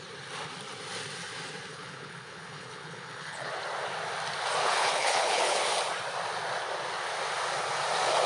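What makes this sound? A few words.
ocean waves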